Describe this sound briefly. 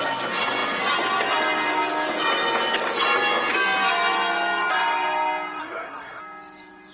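A peal of five rope-rung church bells tuned in E-flat, swinging on wheels and striking in quick succession.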